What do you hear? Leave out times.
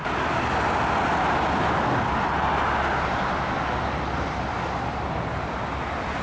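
Road traffic noise from vehicles passing, including a Scania fire engine driving by with no siren.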